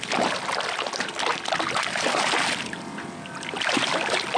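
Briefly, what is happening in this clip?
A hooked barracuda thrashing at the water's surface, splashing in repeated bursts.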